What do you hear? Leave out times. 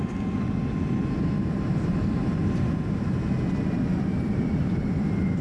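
Cabin noise of a jet airliner landing: a steady engine and airflow roar with faint engine whine tones slowly falling in pitch.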